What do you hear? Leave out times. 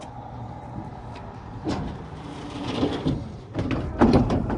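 Plywood board knocking and scraping against the pickup's bed and canopy as it is slid into place, over a low steady hum.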